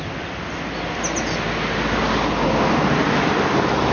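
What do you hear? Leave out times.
Road traffic passing and a German class 50 steam locomotive drawing near.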